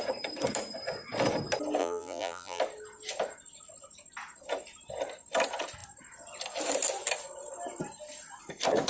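Pliers and fingers working a motorcycle's front drum-brake cable adjuster nut loose: irregular small metallic clicks and scrapes, with a louder metal clatter about a second before the end.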